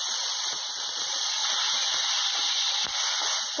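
Chopped tomatoes sizzling in a hot iron kadai, a steady steamy hiss as their juice hits the hot metal, with a single sharp click about three seconds in.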